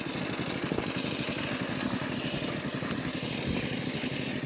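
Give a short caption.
An engine running steadily with a rapid low throb, unchanging in level.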